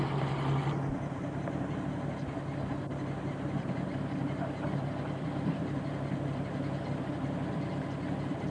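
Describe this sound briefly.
A Jeep CJ's engine idling with a steady drone.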